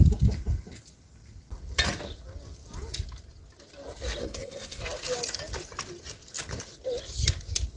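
Dry twigs and branches snapping and clattering as they are gathered and stacked into a brick fire stove, with faint calls in the background.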